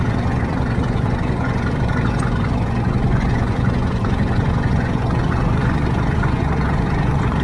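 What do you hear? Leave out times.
Small outboard motor pushing a skiff, running steadily.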